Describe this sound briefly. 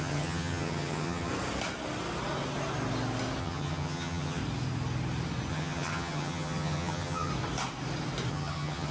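Steel ladle knocking and scraping against a large steel serving tray, with scattered sharp clicks, over a steady hum of street traffic.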